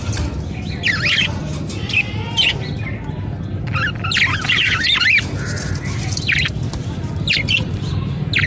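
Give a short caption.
A flock of budgerigars chirping and chattering: a continuous stream of short, overlapping chirps and warbles, with a few sharper, louder chirps.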